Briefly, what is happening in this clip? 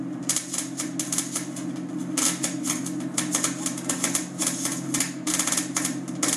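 Electric arc welding on steel tubing.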